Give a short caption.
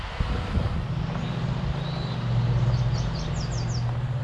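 An engine running steadily with a low, even hum.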